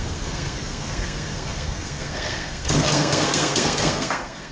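Rapid airsoft gunfire: a burst of sharp snaps, about five a second, starting about three seconds in and lasting about a second and a half.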